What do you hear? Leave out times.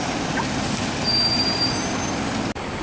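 Coach buses' diesel engines running as the buses drive slowly across the terminal yard.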